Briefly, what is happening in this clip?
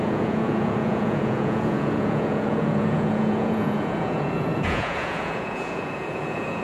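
New York subway R32 cars running past along the platform, a steady loud rumble of steel wheels on rail.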